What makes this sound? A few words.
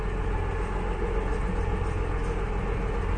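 boat engine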